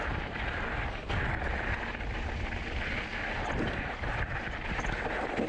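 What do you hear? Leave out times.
Mountain bike rolling fast down a rocky dirt trail: steady wind rush on the microphone over the rumble of knobby tyres on loose gravel, with a few light knocks from the bike over rocks.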